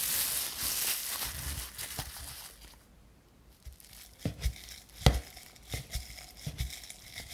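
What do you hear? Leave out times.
Hands pressing and shaping soft cookie dough with quiet pats.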